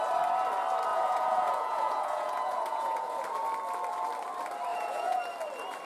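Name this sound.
crowd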